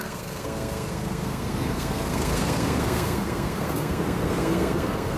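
Steady street traffic noise: a low rumble of passing vehicle and motorcycle engines, with faint voices in the background.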